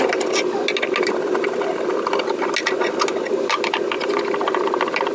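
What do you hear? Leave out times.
Fast-forwarded sound of a Phillips screwdriver backing screws out of a plastic battery case: a rapid, irregular run of small clicks and ticks over a steady hum.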